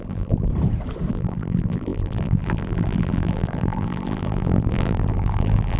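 Wind buffeting the microphone aboard a small open boat at sea: a loud, steady rumble that swells in gusts.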